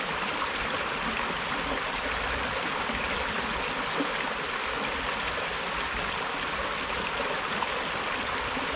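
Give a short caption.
A shallow, rocky creek running over stones, a steady, even rush of water.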